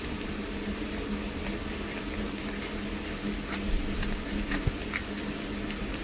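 Newborn puppies suckling at their mother's teats: faint, scattered wet smacking clicks, over a steady low hum.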